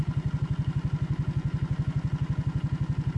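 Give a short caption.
Suzuki Raider J115 Fi's fuel-injected single-cylinder four-stroke engine idling steadily just after starting.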